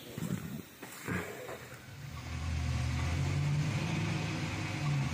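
A heavy diesel engine running steadily at low revs, growing louder about a third of the way in after a quieter start with a couple of short knocks.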